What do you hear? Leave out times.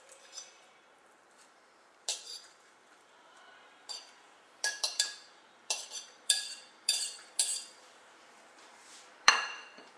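Metal fork clinking and scraping on a ceramic plate as chicken pieces are pushed off it.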